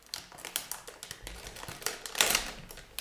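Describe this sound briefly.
Clear plastic wrapping around a graphics card crinkling and crackling as it is handled and pulled from the box, with many small sharp clicks and taps.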